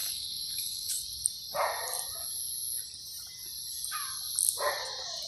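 A steady, high-pitched chorus of insects buzzing, with a few brief rustles about two seconds in and again around four to five seconds in.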